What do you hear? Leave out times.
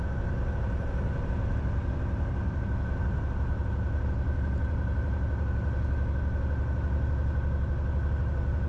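Steady drone of a semi-truck's diesel engine and road noise while driving, with a deep rumble and a thin steady whine above it.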